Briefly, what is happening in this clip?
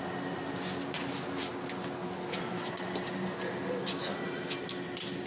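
Benchmade 51 butterfly knife being flipped: irregular sharp metallic clicks and clacks as the handles swing around and strike each other and the blade. A steady low hum runs underneath.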